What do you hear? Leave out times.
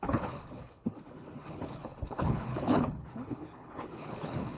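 Rummaging through trash in a dumpster: plastic bags and packaging rustling and crinkling, with a few knocks as items are moved.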